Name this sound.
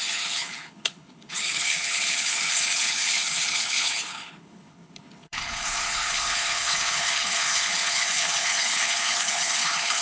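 cordless screwdriver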